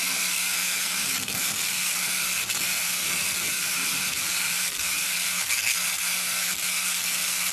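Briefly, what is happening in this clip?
Steady hiss with scattered faint clicks and a low steady hum underneath.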